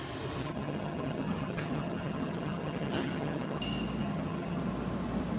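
Tokyo Metro Marunouchi Line 2000 series subway train: the doors sliding shut about half a second in, then the train's running noise, a steady low rumble that grows heavier about halfway through.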